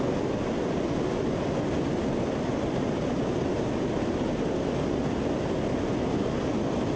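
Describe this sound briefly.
Steady engine and airflow noise of a Lockheed C-130 Hercules and its four turboprop engines in cruise flight, heard from aboard the aircraft, a constant low drone with no change in pitch or level.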